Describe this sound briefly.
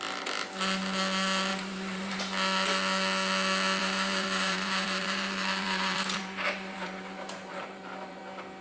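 Canon i-SENSYS FAX-L390 laser fax making a copy: its feed and print motors run with a steady hum and scattered clicks.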